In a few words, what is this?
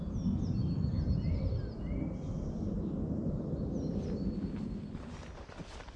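footsteps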